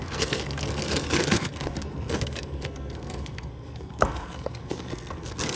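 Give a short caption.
Crinkling and rustling of a plastic bag of frozen waffle fries being handled.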